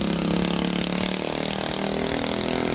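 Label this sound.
vehicle engine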